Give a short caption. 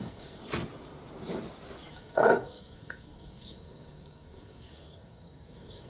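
Scattered metallic clinks and knocks from hands and tools working on a Yanmar diesel walking tractor's engine.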